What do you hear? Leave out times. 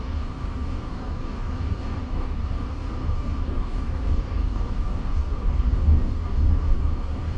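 Cabin noise of a Jaguar I-Pace electric car driving on city streets.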